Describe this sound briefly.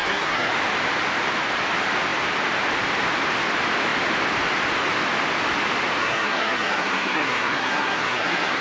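Ocean surf breaking and washing ashore, with wind buffeting the microphone as an uneven low rumble.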